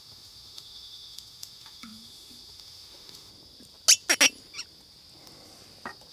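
Crickets chirring steadily in a high, even drone, with a quick cluster of three sharp clicks a little past three and a half seconds in, the loudest thing heard, and a few fainter ticks.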